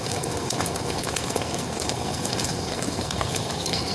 At the end of the day, the snow is melting below a majestic beech tree. Recorder hidden in a hole, into the tree, and abandoned alone.
Very discreet : Long-tailed Tit, Common Wood Pigeon, European Green Woodpecker.
Ottignies-Louvain-la-Neuve, Belgium, 2 February 2019, ~18:00